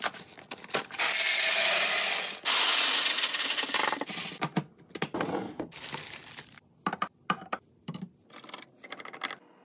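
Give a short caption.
Small dry food items, saltine crackers and hard dog biscuits, clicking and clattering as they drop into clear plastic and glass storage containers: many sharp ticks and taps in quick succession, broken by a few longer, denser stretches of clatter.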